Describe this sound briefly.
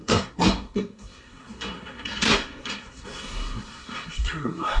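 Metal hoop tubing of a paramotor cage being handled and slotted together: scattered clicks, knocks and rattles of the tubes.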